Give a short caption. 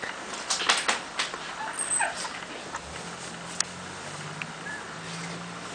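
Two chihuahuas play-wrestling on couch cushions.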